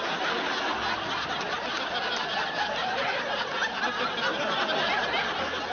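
Sitcom audience laughing, a dense steady crowd laugh held through.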